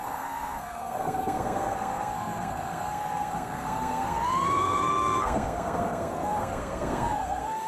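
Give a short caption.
Emax Tinyhawk micro FPV drone's brushless motors whining in flight, the pitch rising and falling with throttle.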